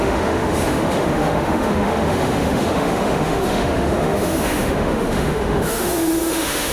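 New York City subway train pulling into the station and slowing to a stop, with a loud steady rumble of wheels on rails. Over the second half a whine falls in pitch as the train slows, and two short hisses come near the end.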